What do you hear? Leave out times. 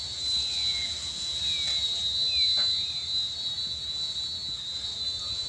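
Steady high-pitched insect buzz.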